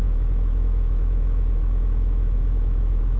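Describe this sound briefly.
Farm tractor engine idling steadily while it warms up on a frosty morning, heard from inside the closed cab.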